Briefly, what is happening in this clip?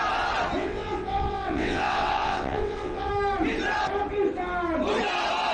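A crowd of protesters shouting slogans together: a rhythmic string of short, loud shouts, repeated again and again.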